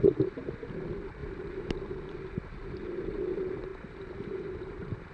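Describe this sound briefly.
Muffled underwater noise picked up by a submerged camera: water moving and gurgling around it in uneven swells, with scattered faint clicks.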